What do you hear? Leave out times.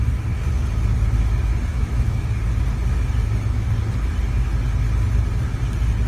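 Steady low background rumble with a faint hum higher up, unchanging throughout.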